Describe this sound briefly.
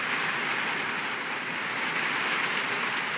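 Heavy rain pouring down onto wet pavement in a downpour: a steady, unbroken hiss of rainfall.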